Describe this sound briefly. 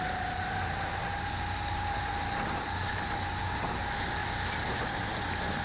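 Go-kart engine running on track.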